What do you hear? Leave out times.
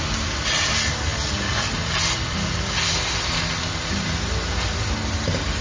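Pieces of beef searing in hot lard in a stainless steel pot, sizzling steadily with swells as they are turned. Metal tongs click against the pot a few times.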